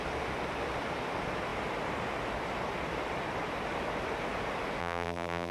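Mountain stream rushing steadily over rocks and small rapids.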